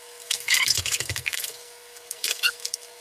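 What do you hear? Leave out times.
Cord being pulled through a toboggan's wooden crossbars and bent plastic deck and drawn tight: several bursts of scraping and rustling, some with short rising squeaks.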